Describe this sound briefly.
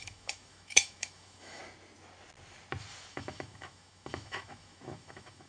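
Scissors snipping through fabric in short, irregular cuts, mixed with the rustle of cloth and paper being handled.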